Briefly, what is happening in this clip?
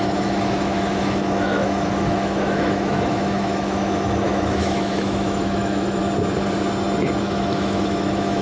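A steady, even hum runs throughout, with a few faint clicks now and then.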